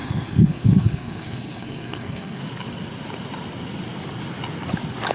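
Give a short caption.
A steady, high-pitched insect trill, typical of crickets at night, with a few soft low thumps.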